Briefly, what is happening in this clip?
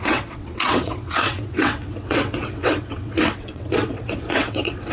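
Close-miked chewing and crunching of a fresh lettuce leaf wrapped around spicy snail salad. Louder bursts of crisp crunches come a few times, with softer chewing between.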